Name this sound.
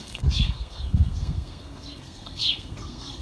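bird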